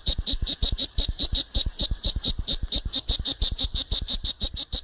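Male strawberry poison frogs calling: a fast, even train of short chirps, about seven or eight a second, over a steady high tone. It is the males' call, made to attract mates and to ward off rival males.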